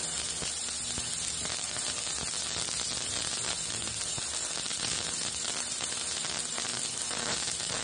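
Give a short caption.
Ultrasonic parts cleaner running.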